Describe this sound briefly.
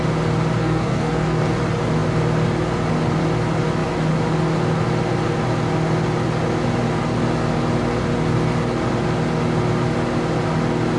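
Emerson countertop microwave oven running mid-cycle, a steady, unchanging hum.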